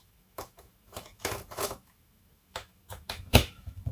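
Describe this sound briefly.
Irregular clicks, taps and short scrapes of a hand tool and fingers working at a laptop's plastic bottom case, with brief pauses between them.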